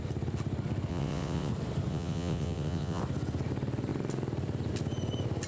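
Motorcycle engine running steadily at low revs, heard from the rider's seat, with a rapid, even beat.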